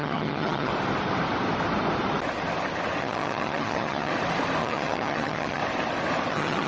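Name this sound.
stream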